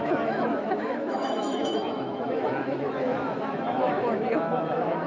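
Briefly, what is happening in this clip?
Crowd of spectators talking among themselves, a steady murmur of many voices.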